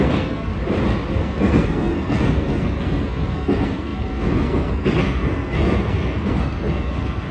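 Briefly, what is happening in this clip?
Keikyu 1000 series commuter train with Toshiba PMSM traction motors running, heard from inside the passenger car: a steady rumble of wheels on rails with repeated clacks from the track.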